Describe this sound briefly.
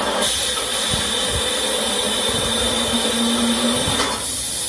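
Industrial log-processing machinery, a rotating drum and chain conveyor, running with a steady mechanical hiss and hum.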